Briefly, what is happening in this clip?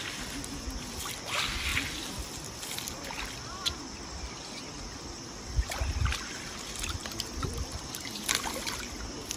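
Shallow water sloshing and trickling, with scattered short clicks and knocks, over a steady high hiss.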